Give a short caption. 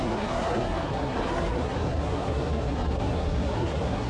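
River current running fast over a shallow stony bed.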